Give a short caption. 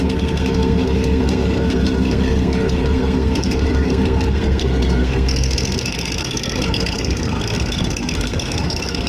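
Boat engine running with a steady hum.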